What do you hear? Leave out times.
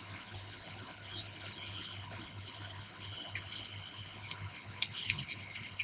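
Kittens scuffling in a plastic box: scattered light clicks and scratches of claws on plastic.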